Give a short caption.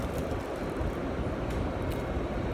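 Steady rumble and hiss of a rail transit car heard from inside the passenger cabin, with a few faint clicks.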